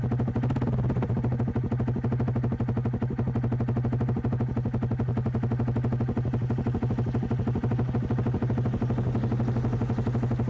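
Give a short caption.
Honda Monkey 125's single-cylinder engine running steadily through an aftermarket Aodonly Racing high-mount exhaust: a loud, even, rapid exhaust beat that holds one pitch with no revving.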